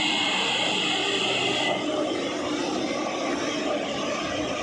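JCB backhoe loader's diesel engine running steadily as it drives through shallow river water, with water splashing around its wheels. The sound drops a little about two seconds in.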